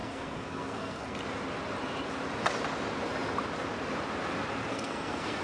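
Steady drone of dockside machinery with a faint low hum, slowly growing a little louder, and a single sharp metallic clink about two and a half seconds in.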